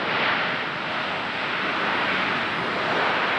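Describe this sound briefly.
Boeing 777's GE jet engines during the landing rollout just after touchdown: a loud, steady rush of engine noise.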